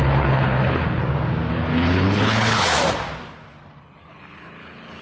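Drag racing car's engine at full throttle as it accelerates down the strip, its pitch climbing. It peaks about two and a half seconds in, then drops away quickly to a faint tail.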